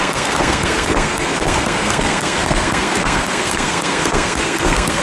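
Hiking footsteps crunching on a gravel trail, irregular gritty crunches over a steady hissing background, with a faint even high ticking several times a second.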